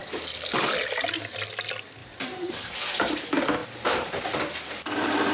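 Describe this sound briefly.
Water running and splashing, as from a tap into a sink or pot.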